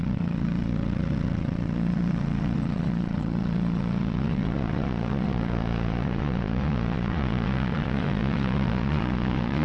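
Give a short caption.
Racing kart engine heard from the kart itself, running hard at high revs.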